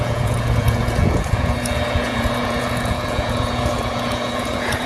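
Gas-powered leaf blower running at a steady drone, its engine note holding constant without revving.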